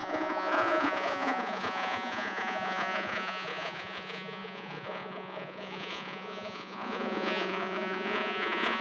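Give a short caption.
Several autocross buggies racing on a dirt track. Their engines rev up and down through the gears, several at once and overlapping.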